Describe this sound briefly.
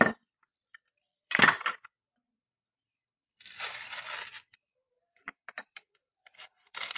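Hook-and-loop (Velcro) halves of plastic toy fruit and vegetables ripping apart as they are cut with a wooden toy knife, mixed with knocks and clacks of the plastic pieces and the wooden knife on a wooden cutting board. Short separate rips and knocks with pauses between them.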